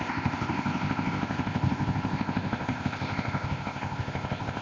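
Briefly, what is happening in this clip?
Walk-behind power weeder's small engine running steadily under load as its attachment cuts a furrow through the soil, with a fast, even beat.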